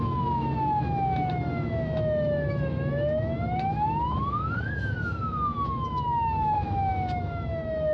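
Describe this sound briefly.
Fire engine's siren heard from inside the cab.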